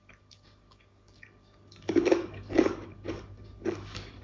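Thick-cut San Carlo 1936 potato chips being bitten and chewed: after about two seconds of quiet, a quick run of six or seven crisp crunches.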